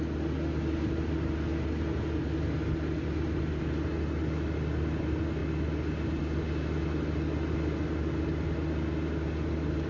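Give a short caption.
Steady machine drone: a constant low hum with a few held tones over an even rushing noise, unchanging in level.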